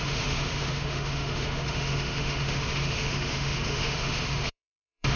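Truck engine running steadily under way, heard from inside the cab as a low hum with road and cab noise. The sound cuts out completely for about half a second near the end.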